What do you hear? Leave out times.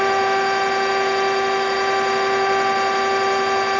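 K.O. Lee 6 x 18 hydraulic surface grinder running with its spindle and hydraulic system on, the table traversing and cross-feeding: a steady hum with several even whining tones that does not change.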